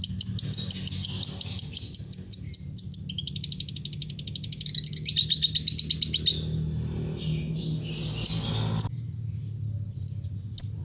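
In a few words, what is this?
lovebird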